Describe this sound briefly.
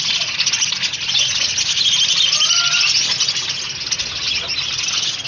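Dense, continuous chatter of a large flock of budgerigars crowding together to feed, with wing flapping.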